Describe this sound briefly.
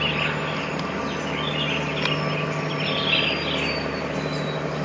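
Small birds chirping in quick twittering clusters over a steady low hum.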